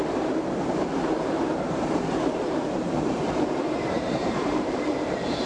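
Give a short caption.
PKP Intercity Pendolino (ED250) electric high-speed train passing through the station at speed close by.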